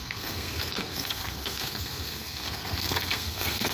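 Dry cipó vine strands rustling, scraping and clicking as they are woven by hand into a basket, with a few sharp clicks among the soft rustling.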